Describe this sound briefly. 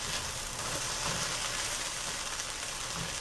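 Okra curry sizzling in a nonstick frying pan over very low heat: a steady soft hiss, with a slotted spatula stirring and scraping through the okra.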